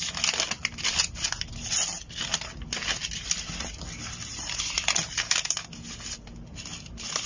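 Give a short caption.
Folded paper banknotes being unfolded and smoothed out by hand: a continuous, noisy crinkling and rustling of paper with many small sharp crackles.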